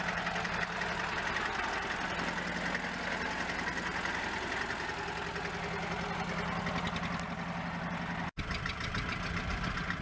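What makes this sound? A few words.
tractor engine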